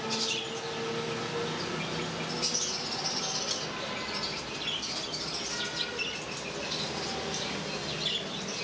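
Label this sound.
budgerigar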